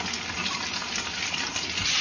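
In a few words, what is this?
frying food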